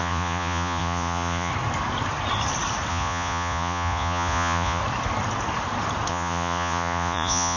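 Small backyard fountain jet splashing and trickling steadily, with two short high-pitched notes, one about a third of the way in and one near the end.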